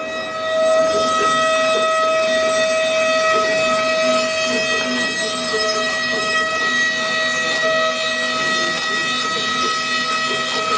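CNC router spindle running with a steady high whine while its bit mills a wooden board, getting louder about half a second in.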